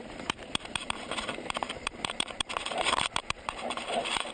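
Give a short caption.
Ibis Mojo mountain bike descending a dry dirt trail.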